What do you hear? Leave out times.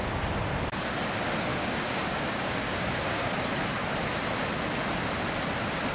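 Steady rush of whitewater at flood-level high water pouring through the rocky Cascades canyon.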